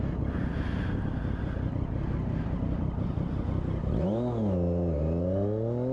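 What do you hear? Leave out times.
Triumph Daytona 675's three-cylinder engine pulling away and climbing through the gears, each upshift a drop in pitch.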